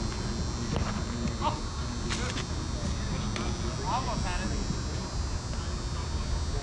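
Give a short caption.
Softball field ambience: faint scattered calls of players across the field over a steady low rumble.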